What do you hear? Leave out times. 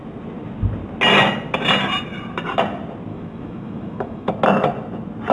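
Stainless steel parts of a GEA Hilge CONTRA Bloc centrifugal pump clinking and knocking together as the casing rings and impeller are fitted by hand over the shaft and tie rods.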